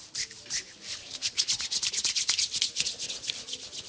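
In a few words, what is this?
hand rubbing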